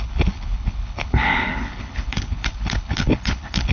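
A soft sigh into the microphone about a second in, followed by six quick, evenly spaced clicks, about four a second.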